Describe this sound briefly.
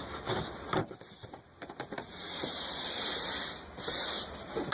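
Plastic dash trim panel rubbing and scraping against the dashboard in several short swells as it is worked into place.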